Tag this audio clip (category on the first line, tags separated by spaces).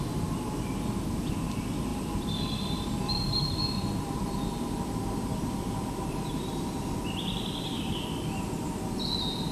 Soundscapes > Nature
alice-holt-forest sound-installation field-recording Dendrophone soundscape nature data-to-sound natural-soundscape artistic-intervention weather-data raspberry-pi modified-soundscape phenological-recording